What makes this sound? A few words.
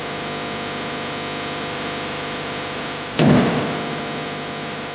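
car door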